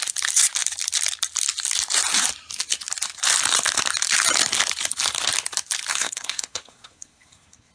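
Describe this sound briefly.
Foil booster pack wrapper of a Magic: The Gathering card pack being torn open and crumpled by hand.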